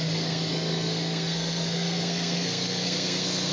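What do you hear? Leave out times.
Turbocharged diesel pulling tractor under full load. Its engine note and a high turbo whistle climb steadily and grow louder.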